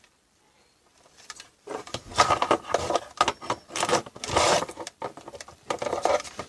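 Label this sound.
heatsink handling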